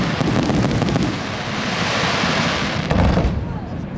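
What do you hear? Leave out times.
A dense, unbroken barrage of aerial firework shells bursting in quick succession, bangs overlapping with crackle: the finale of a fireworks display.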